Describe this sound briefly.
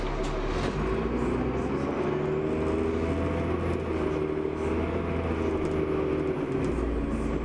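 Onboard a Transbus Trident double-decker bus: the diesel engine and driveline run steadily under way, with a transmission whine that rises and falls as the bus pulls and changes gear.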